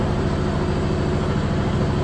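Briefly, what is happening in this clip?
Haier HLC1700AXS washer/dryer combo in its final spin with an unbalanced load.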